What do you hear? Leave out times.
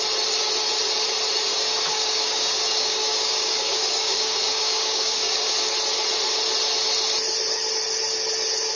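Countertop blender running at full speed, blending a green sauce.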